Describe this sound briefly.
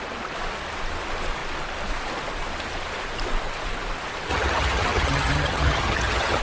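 Steady rushing of a shallow river flowing over rocks and riffles.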